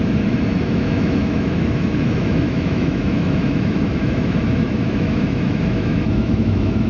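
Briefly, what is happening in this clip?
Steady cabin roar inside a Boeing 737-800 descending on approach to land: engine and airflow noise with a few faint steady tones underneath.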